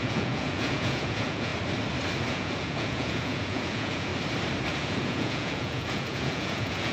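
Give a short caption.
Train running across a steel truss railway bridge, heard from aboard: a steady rumble of wheels on rail with a faint regular clicking from the rail joints.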